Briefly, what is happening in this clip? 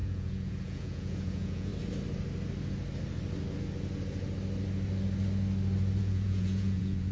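A steady, low engine hum with an even drone.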